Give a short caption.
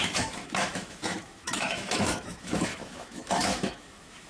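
Thin sheet-metal recessed light can being handled and taped up with gloved hands: irregular clusters of light metallic clinks, knocks and rattles, with quieter pauses in between.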